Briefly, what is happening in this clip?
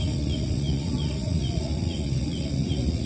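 Night insects chirping steadily: a fast, evenly pulsing chirp over several steady high-pitched trills, above a low background rumble.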